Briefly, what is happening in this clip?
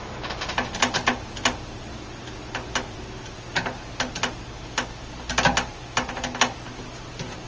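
Screwdriver working the screws that hold a circuit board inside a soldering station's metal case: irregular small metal clicks and ticks in short clusters.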